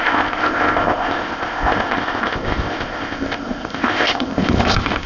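A fatbike rattling and knocking over rough rocky trail, with irregular sharp knocks over a low rumble; the knocks come thicker and louder in the last second and a half.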